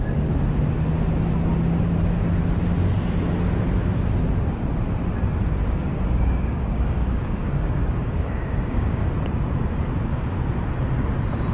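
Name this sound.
traffic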